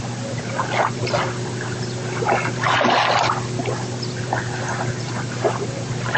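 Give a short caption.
Small waves lapping at a sandy, shell-strewn shore: soft, irregular splashes and trickles, a few of them louder, over a steady low hum.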